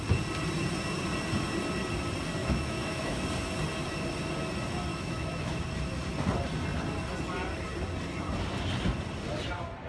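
Steady mechanical whine of several high tones over a low rumble, from the parked airliner and jet-bridge machinery, with a few low thuds on the bridge floor.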